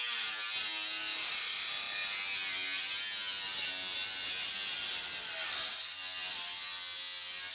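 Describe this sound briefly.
Angle grinder cutting through black steel stovepipe, a loud, harsh grinding whine whose pitch wavers as the disc bites, with a few brief dips.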